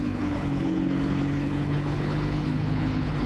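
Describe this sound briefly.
Diesel buses running in city-street traffic, a steady engine hum whose pitch wavers as they move off and pass.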